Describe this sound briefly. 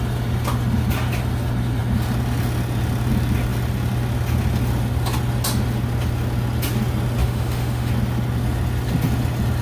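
Steady low motor hum of the oven's fan running, with scattered sharp clicks and crackles over it.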